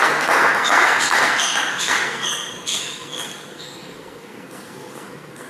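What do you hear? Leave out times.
A few spectators clapping after a point, with a table tennis ball bouncing and pinging between the claps.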